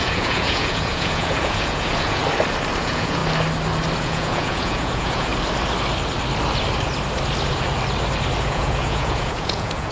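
A low, steady engine hum, from a sailboat motoring past with its sails furled, over a steady broad hiss.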